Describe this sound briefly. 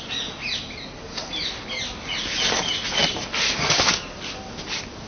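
Swishes of a short polypropylene bat (a Cold Steel Tire Boss) swung through the air.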